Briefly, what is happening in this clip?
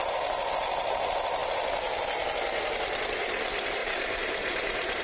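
Recorded Nakajima Sakae radial aircraft engine sound played through a hobby RC sound unit's two small speakers. The engine runs steadily.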